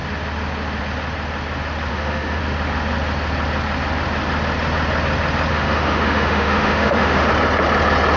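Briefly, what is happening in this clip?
Engine of a 15-inch-gauge Bo-Bo diesel-hydraulic locomotive running at idle, a steady low hum growing steadily louder, with a few faint clicks.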